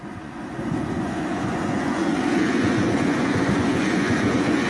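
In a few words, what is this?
freight train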